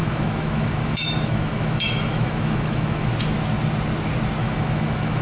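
Adhesive tape pulled off the roll in two short, high, screechy rips, about a second apart, while the elf is taped to a metal lamp pole. A faint tick follows, over a steady low hum.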